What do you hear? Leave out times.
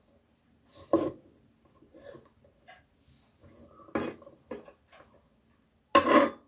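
Serrated kitchen knife slicing black olives on a wooden cutting board: the blade knocks on the wood in scattered, irregular taps.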